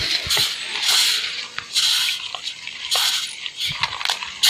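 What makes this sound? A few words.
insect handling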